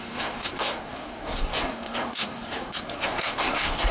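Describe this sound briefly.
A cat digging in a plastic litter box, its paws scraping through the litter in quick strokes. The scratching comes in several spells with short pauses between them.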